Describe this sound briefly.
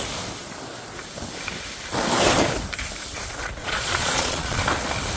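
Wind rushing over the microphone of a skier's camera during a downhill run, with skis swishing over packed snow through the turns.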